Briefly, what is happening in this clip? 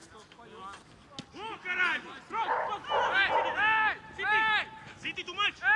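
Footballs being kicked on a grass pitch.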